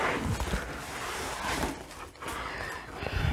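Plastic packaging in a cardboard produce box rustling and crinkling as produce is taken out by hand, with a dull bump near the end.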